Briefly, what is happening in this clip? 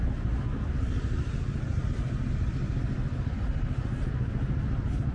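City street ambience with motor traffic going by, a steady low rumble.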